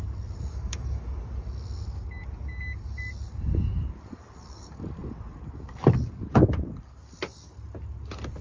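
Electric motors of a 2018 Toyota Sequoia's power-folding third-row seats running with a steady low hum, with a few short beeps while they move. About five and a half seconds in come several loud knocks, then the motor hum starts again.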